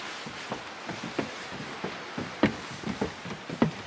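Footsteps climbing wooden stairs: uneven hollow thuds of feet on the boards, roughly two a second, with the loudest near the end, over a steady outdoor hiss.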